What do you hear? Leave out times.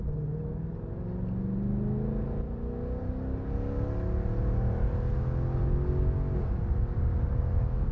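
2019 Dodge Charger Scat Pack's 392 HEMI V8 running through a Corsa Extreme cat-back exhaust while accelerating.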